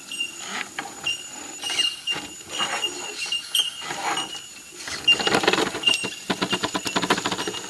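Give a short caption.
Axial SCX10 RC rock crawler with a Novak Ballistic 18.5-turn brushless motor, whining in short bursts as it picks its way over boulders, with tyres and chassis scraping and knocking on the rock.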